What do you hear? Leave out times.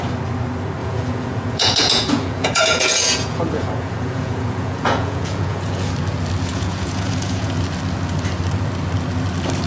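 Chicken curry sizzling and being stirred in a large aluminium pot on a gas burner.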